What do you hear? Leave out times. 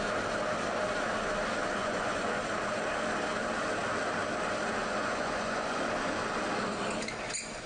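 Seat-and-guide machine spindle driving a core drill down an exhaust valve guide bore in a small-block Chevy cylinder head: a steady cutting noise, boring out the old guide to take a replacement false guide.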